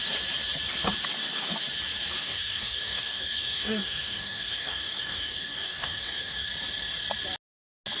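Steady, high-pitched droning of forest insects, with a fixed whining tone running beneath it. The sound cuts out completely for a moment about seven and a half seconds in.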